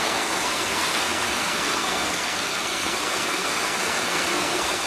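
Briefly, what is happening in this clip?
Many robot vacuum cleaners running at once, a steady whirring of motors and suction with a few faint whines mixed in.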